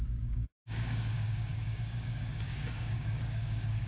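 A 1983 Dodge Ramcharger's engine idling with a steady low rumble. The sound breaks off to silence for a moment a little under a second in, then resumes unchanged.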